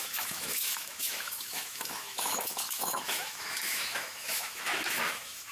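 A metal ladle clinking and scraping in a metal soup pot as soup is scooped up and poured into bowls, in a run of irregular small clicks with a splash of pouring liquid near the end.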